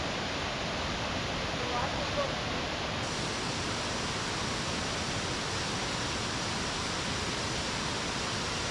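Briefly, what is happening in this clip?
Waterfall rushing steadily over rock ledges, a continuous hiss of falling water.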